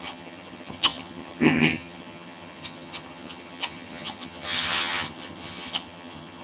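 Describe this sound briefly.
Close-up eating sounds: scattered sharp smacks and clicks of chewing and lips as rice is eaten by hand.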